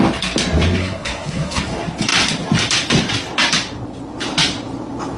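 A dog gives one short yelp that falls in pitch just after the start, then scattered sharp clicks and taps follow. The dog is agitated.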